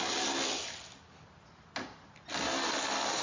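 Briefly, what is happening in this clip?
A cordless power tool with an 8 mm socket spinning out the third brake light's mounting bolts in two runs of motor whine.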